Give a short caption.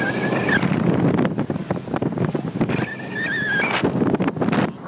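Four Winns runabout's 195 HP Volvo V6 running at speed, mixed with water rushing past the hull and heavy wind buffeting the microphone.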